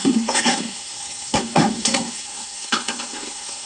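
A steel ladle scraping and knocking against a kadai as a spice masala is stirred in hot oil, over a faint sizzle. The knocks come irregularly and stop about two and a half seconds in.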